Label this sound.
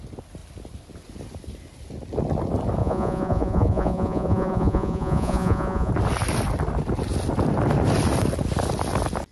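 wind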